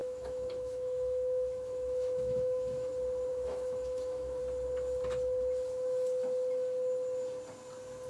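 A steady, unwavering mid-pitched tone, with a few light clicks and rustles over it.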